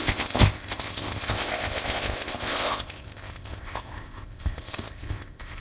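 Clear plastic poly bag crinkling loudly as it is handled and opened for about three seconds, then quieter rustling of fabric webbing with a few light knocks.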